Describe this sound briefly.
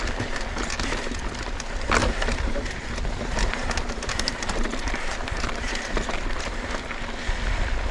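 Mountain bike riding fast down a dry, dusty forest singletrack, heard from on the bike: a steady rumble of tyres on dirt with constant rattling, clicks and knocks as the bike goes over bumps and roots.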